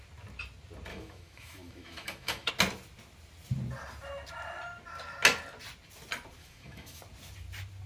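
A rooster crows once, a call of a bit over a second about halfway through. Sharp knocks and clacks come throughout, the loudest just before and just after the crow, over a low steady hum.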